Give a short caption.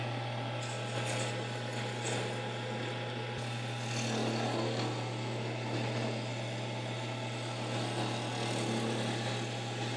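Lathe motor running with a steady low hum while a drill bit bores into an Amboyna burl duck call blank, giving irregular bursts of scraping cutting noise.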